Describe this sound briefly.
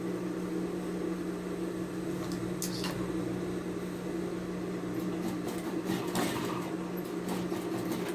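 Electric domestic sewing machine running at a steady speed, an even low hum, with a few light clicks along the way.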